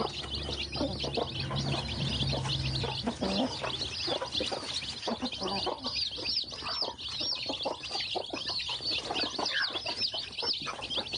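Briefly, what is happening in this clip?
A brood of young chicks peeping nonstop, dozens of short high calls overlapping into a dense chorus.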